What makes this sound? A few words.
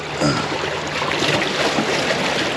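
waves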